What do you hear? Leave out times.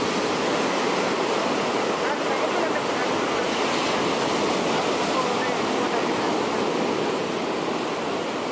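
Ocean surf breaking on a beach: a steady rushing wash of waves.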